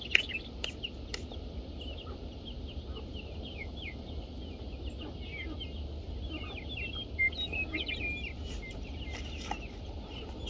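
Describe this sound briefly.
Chickens clucking faintly.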